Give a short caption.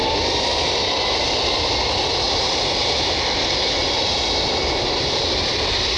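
Twin-engine jet freighter's turbofan engines at take-off power on a wet runway.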